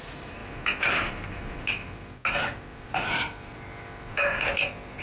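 A spatula scraping and knocking against a wok as meat is stirred and tossed, in irregular sharp scrapes and clinks, sometimes two or three in quick succession.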